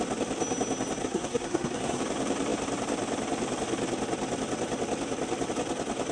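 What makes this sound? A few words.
tape punch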